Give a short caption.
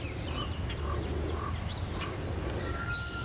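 Birds singing in spring woodland, with soft footsteps on a dirt trail.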